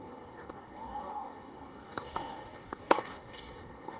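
Tennis racquet strings hitting a ball: a few sharp pops in the second half, the loudest about three seconds in.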